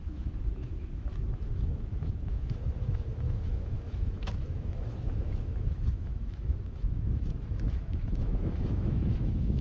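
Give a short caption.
Wind buffeting the camera microphone: a steady low rumble, with a few faint ticks.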